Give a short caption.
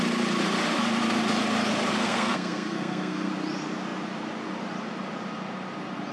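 A motor vehicle passing.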